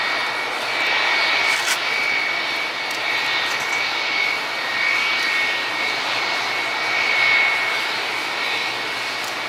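Jet engines of a Boeing 757 at taxi power: a steady whine with a high tone over a broad rush, swelling and easing a little every couple of seconds.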